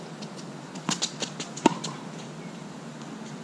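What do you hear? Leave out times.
Tennis rally on a hard court.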